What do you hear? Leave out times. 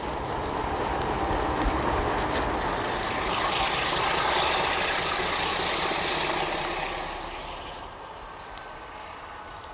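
Diesel locomotive with a snowplough passing through deep snow.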